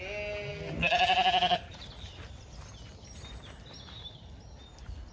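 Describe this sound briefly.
Zwartbles sheep bleating.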